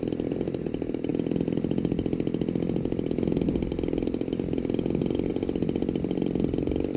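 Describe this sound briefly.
Stinger 26cc two-stroke gasoline engine of a large RC model biplane idling steadily on the ground, with an even, fast firing rhythm.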